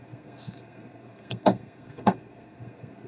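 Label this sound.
computer mouse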